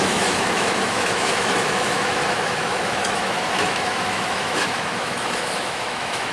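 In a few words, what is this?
train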